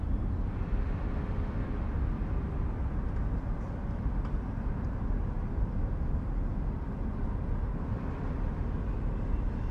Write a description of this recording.
one minute for this corner - ob železnici 30